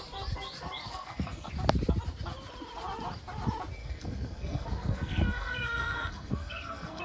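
Chickens clucking in short repeated calls, with dull footsteps thudding on the boards of a wooden footbridge, loudest about two seconds in.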